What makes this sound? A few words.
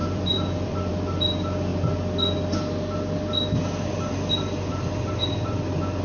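hum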